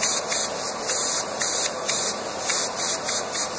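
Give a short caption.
Steady hissing noise with no clear tone.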